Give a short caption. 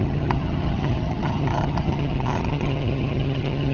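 Miniature railway train running steadily along its track, heard from a passenger carriage: a continuous low rumble from the locomotive and wheels.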